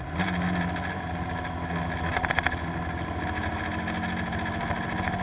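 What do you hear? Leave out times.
Boat engine running steadily, its pitch drifting a little up and down.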